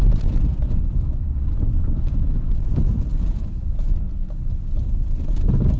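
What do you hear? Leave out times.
Car driving slowly on a rough country lane, heard from inside the cabin: a steady low rumble of engine and tyres.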